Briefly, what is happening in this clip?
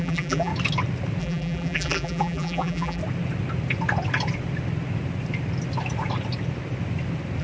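Scattered small clicks and wet squishing taps of hands working a metal jig's assist hook out of a freshly caught fish's mouth, over water dripping and lapping and a steady low hum.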